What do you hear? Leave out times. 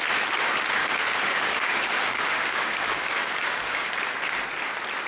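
Audience applauding, the clapping fading away steadily.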